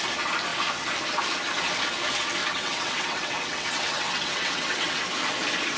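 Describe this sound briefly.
A steady rushing, water-like noise with a few faint clicks.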